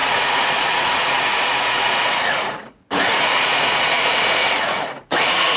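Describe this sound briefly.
Top Maz Racing 1:14 Ford Mustang GT4 RC car's electric motor and all-wheel-drive gear train whining at full throttle, the wheels spinning freely off the ground.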